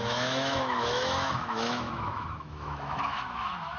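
Older BMW sedan doing a burnout donut: the engine revs high while the spinning tyres squeal, and the engine note wavers up and down. After about two seconds it gets quieter, and the pitch falls near the end as the car pulls away.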